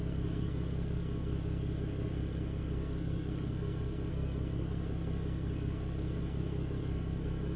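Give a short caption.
BMW N52B30 3.0-litre straight-six idling after a cold start, heard at the tailpipes of a BMW Performance exhaust whose middle silencer has been replaced by a straight pipe: a steady, deep exhaust drone.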